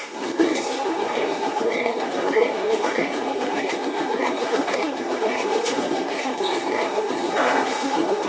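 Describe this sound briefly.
Randen Mobo 21 retro tram heard from on board. It opens with a loud burst of hiss.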